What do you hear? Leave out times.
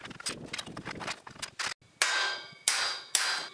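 Steel scaffold tubes and fittings clattering and knocking as they are handled.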